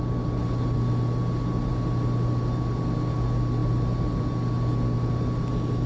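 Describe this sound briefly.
Steady drone of running industrial machinery.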